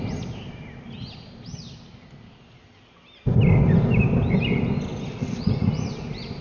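Nature ambience: repeated bird chirps over a low rumbling noise. It fades down to faint, then comes back abruptly about three and a half seconds in.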